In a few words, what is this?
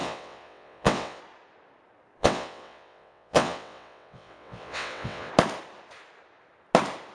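pistol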